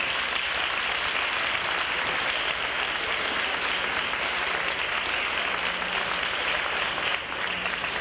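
Audience applauding, a steady round of clapping that eases off near the end.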